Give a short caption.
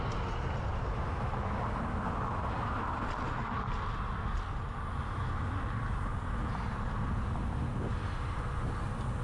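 Steady low wind rumble on the microphone of a moving bicycle, with road traffic passing.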